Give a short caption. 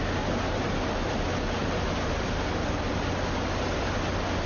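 A ferry's engine running steadily with a low, even hum, under a constant rush of water and wind.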